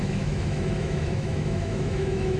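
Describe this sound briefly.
Caterpillar 973C track loader's diesel engine running steadily under load, heard from inside the cab.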